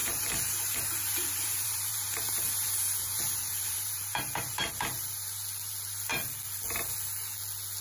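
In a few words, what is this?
frying pan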